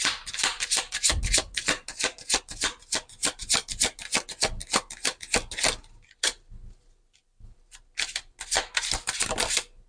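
A deck of tarot cards being shuffled by hand: a quick run of crisp card clicks and slaps, about four a second, for some seven seconds, a short pause, then a second brief run near the end.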